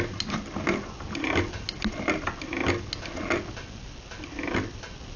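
Singer 111W153 walking-foot sewing machine turned slowly by hand, its feed and presser-foot mechanism giving faint, irregular clicks and ticks, with one sharper click about two seconds in. The machine has a feeding fault: the material is not being walked forward.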